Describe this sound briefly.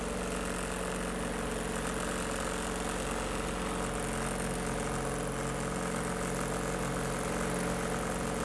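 Small wooden boat's motor running steadily at an even pitch, heard from on board.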